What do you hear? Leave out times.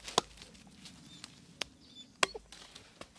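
Chopping: about seven sharp strikes at irregular intervals, with rustling between them.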